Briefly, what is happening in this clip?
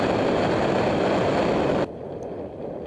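Loud rush of wind buffeting a bike-mounted camera's microphone as the mountain bike travels at speed, mixed with tyre noise on a gravel road.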